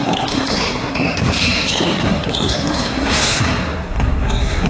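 Basketball bouncing on a hardwood gym floor, with sneakers squeaking as players cut and move, a scatter of short knocks and squeaks throughout.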